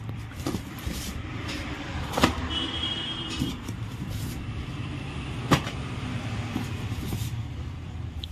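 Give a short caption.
Cardboard cartons and plastic-wrapped light packets being handled.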